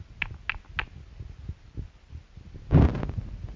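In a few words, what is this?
footsteps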